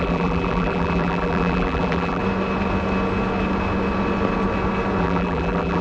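Steady mechanical hum of office equipment, with several constant tones over a noise hiss and a couple of faint clicks.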